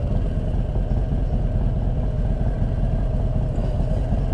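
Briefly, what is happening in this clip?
Motorcycle engine running while riding, under a steady low wind rumble on the bike-mounted camera's microphone.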